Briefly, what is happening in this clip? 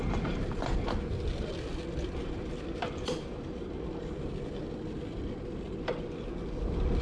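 Wind buffeting the microphone of a chest-mounted action camera on a moving road bike, with street traffic.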